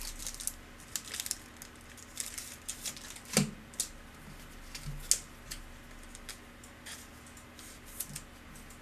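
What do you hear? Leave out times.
Thin plastic card sleeve handled.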